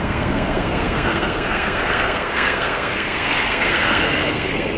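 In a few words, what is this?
vehicle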